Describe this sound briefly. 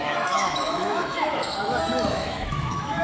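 Basketball bouncing on a hardwood gym floor during play, amid players' and spectators' voices echoing in a large sports hall.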